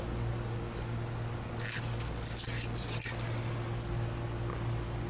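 Three short, dry rustles and crackles of wood-chip mulch as a Cuban rock iguana walks over it, about two to three seconds in, over a steady low hum.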